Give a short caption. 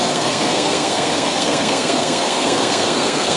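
A small rocky mountain stream rushing down a series of little cascades: a steady, unbroken rush of white water.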